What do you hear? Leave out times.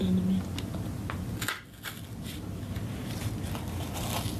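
Pencil point pushed and twisted into a cardboard disc to punch a hole through its centre: scattered crunching and scraping of cardboard.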